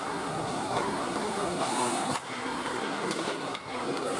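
Ice skates gliding and scraping on the rink over the steady background noise of an ice arena.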